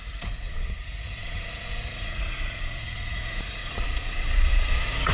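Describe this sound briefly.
Ducati Monster's twin-cylinder engine pulling away and accelerating, its pitch rising in steps as it goes up through the gears.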